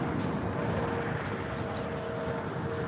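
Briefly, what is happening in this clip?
Steady drone of a distant engine.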